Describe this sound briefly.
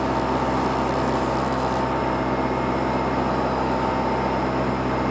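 Morane-Saulnier MS.880B Rallye light aircraft's piston engine and propeller running steadily in cruise flight, heard inside the cockpit.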